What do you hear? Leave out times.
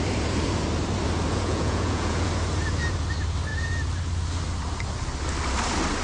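Ocean surf washing up on a sandy beach, waves breaking into foam close to the microphone. Wind rumbles on the microphone.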